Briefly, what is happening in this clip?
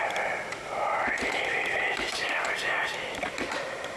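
Scattered irregular clicks and taps, like keys being typed.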